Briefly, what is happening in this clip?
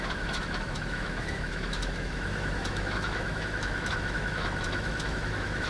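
Land Rover Defender 90's Td5 five-cylinder turbodiesel running steadily at low speed, crawling over a rocky track. A constant high whine sits over the engine note, with scattered clicks and knocks throughout.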